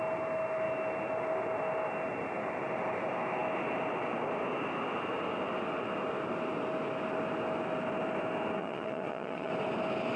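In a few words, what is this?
jet engine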